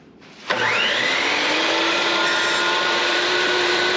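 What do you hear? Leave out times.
DeWalt miter saw cutting a 2x6 board in half at an angle. After a few knocks of the board being set in place.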